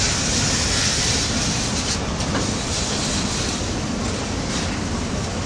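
Loaded flatcars of a railway maintenance train rolling slowly past: a steady rumble of steel wheels on the rails with a few faint clicks.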